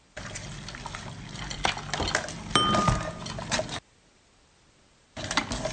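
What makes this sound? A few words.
liquid pouring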